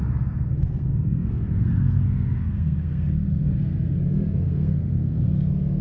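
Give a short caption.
Side-by-side UTV engines launching at full throttle: loud.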